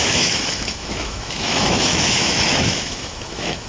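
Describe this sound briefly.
Dry leaves and twigs rustling as a person moves among leafy branches and leaf litter, in several separate swishes.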